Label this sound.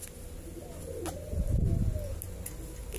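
dove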